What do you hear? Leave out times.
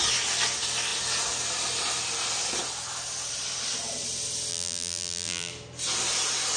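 Hypertherm Powermax45 XP plasma torch on a CNC table cutting steel sheet: a steady hiss of the air plasma arc.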